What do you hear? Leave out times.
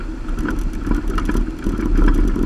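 Subaru Baja driving along a gravel road, heard from a camera on its roof rack: steady engine and tyre noise with scattered knocks and rattles from the rough surface.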